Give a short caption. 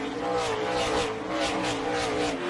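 NASCAR Cup Series stock car's V8 engine running hard on track.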